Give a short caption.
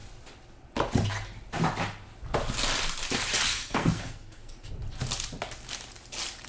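Empty trading-card pack wrappers and packaging crinkling and rustling as they are gathered up to clear them off the table, with a couple of soft knocks.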